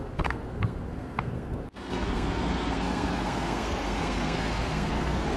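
Three light clicks as the camera is handled, then, after a sudden cut, a steady rushing outdoor noise from a balcony overlooking a tree-lined road.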